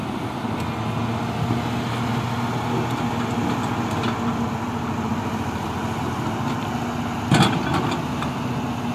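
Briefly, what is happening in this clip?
Hyundai 225 LC crawler excavator's diesel engine running steadily while it works.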